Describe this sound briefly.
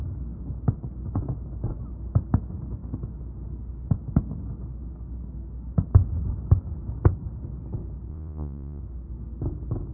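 Aerial fireworks shells bursting in quick, irregular succession: dozens of sharp bangs, some in louder clusters, over a steady low rumble.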